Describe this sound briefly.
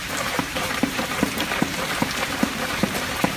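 Rain falling steadily, a dense patter of many small drops.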